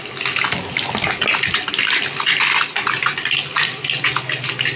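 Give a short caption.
Hot oil sizzling and crackling around whole peeled boiled eggs frying in a small pan, a dense, irregular spatter with a steady low hum underneath.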